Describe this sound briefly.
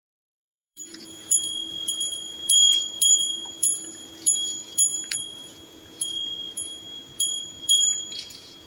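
A small bear bell on a hiker's pack jingling with the walking steps.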